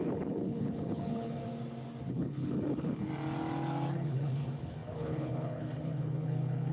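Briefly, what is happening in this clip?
Racing saloon and sports car engines running hard on the circuit, several cars at once, their engine notes rising and falling through acceleration and gear changes.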